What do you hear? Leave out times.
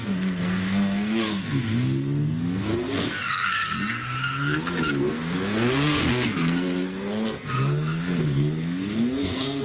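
2018 BMW M6's twin-turbo V8 sounding through its newly fitted exhaust.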